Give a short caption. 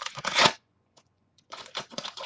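Sealed trading card pack being torn open by hand: the wrapper crinkles and tears in irregular bursts, with small clicks and rustles as the cards are pulled out and handled.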